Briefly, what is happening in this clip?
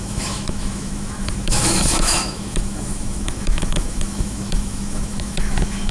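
Irregular sharp taps and clicks, about a dozen, from drawing circles on a computer whiteboard, with two short rustling hisses and a low steady hum underneath.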